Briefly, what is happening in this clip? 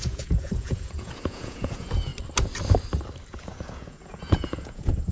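Handling noise of a camera pushed through dense brush: leaves and stems rustling and brushing against it, with irregular thumps and clicks.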